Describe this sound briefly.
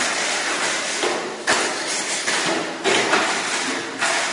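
A Tamiya Mini 4WD car running laps on a multi-lane plastic track: a loud buzzing rush from the small electric motor and the car rattling along the track walls.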